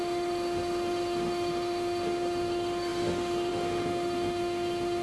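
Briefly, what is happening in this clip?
Boat's outboard motor running at a steady cruising speed with the boat underway, a constant pitched whine over rushing wind and water.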